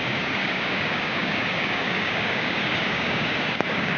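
Rough sea surf breaking on a stony shore: a steady, unbroken rush of water noise.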